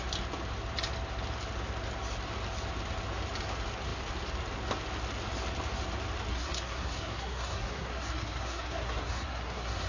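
Steady rain falling, an even hiss with scattered sharp drop hits.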